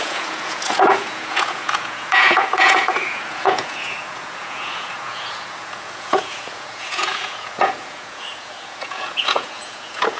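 Wooden boards knocking and clattering as they are handled, with a quick run of knocks about two seconds in and single sharp knocks scattered after.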